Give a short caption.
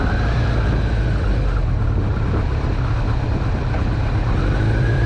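Carbureted Kawasaki ZRX1200R's inline-four engine running steadily under way, buried in heavy wind rush over the microphone.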